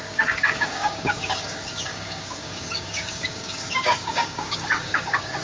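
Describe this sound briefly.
Young Ayam Cemani chickens calling: many short, scattered calls from several birds at once, with a faint steady hum underneath.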